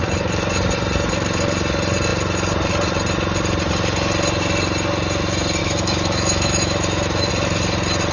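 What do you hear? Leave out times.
Small tracked crawler carrier's engine running steadily at an even speed as the carrier moves along a field row.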